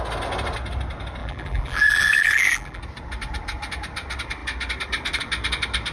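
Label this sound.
steam locomotive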